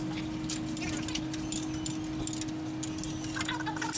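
Scattered light metallic clinks and ticks at irregular intervals over a steady low hum.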